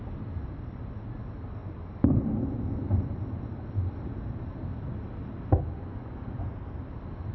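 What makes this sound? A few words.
fireworks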